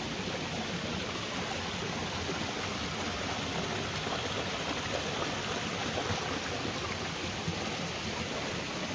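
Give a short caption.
Shallow, rocky mountain stream running over stones: a steady, even rush of water.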